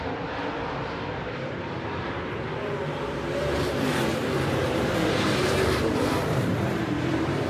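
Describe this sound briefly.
A pack of dirt-track race cars running laps on a dirt oval, their engines rising and falling as they pass through the turns.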